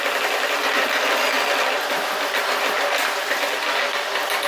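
Wooden spatula scraping and clicking against a metal pot as a thick masala is stirred, over a steady sizzle of the spices frying in oil.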